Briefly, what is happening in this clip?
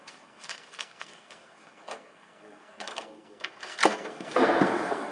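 Wooden parts of a chain-reaction machine knocking and clattering as it is handled.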